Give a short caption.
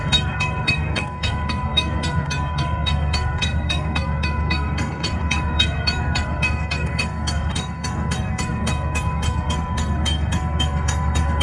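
EMD GP40-3 diesel locomotive approaching, its engine running with a steady low rumble.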